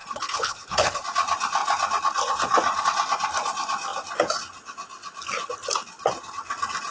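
Cold water poured in a thin stream into a steel bowl of thick blended raw-mango pulp, splashing steadily into the liquid, with a knock about half a second in.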